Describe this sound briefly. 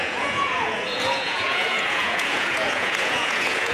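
Basketball game on a hardwood gym court: the ball bouncing, sneakers squeaking several times, and players and spectators calling out and talking over one another.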